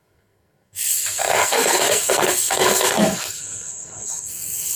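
A rubber balloon being blown up by mouth. About a second in there are a couple of seconds of loud crackly rubbing and squeaking from the balloon being handled, then a steady breathy hiss of air blown into it.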